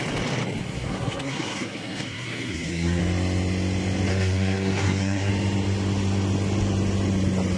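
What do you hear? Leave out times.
An ATV (quad bike) engine running while the bike is ridden across wet sand, heard from the rider's seat.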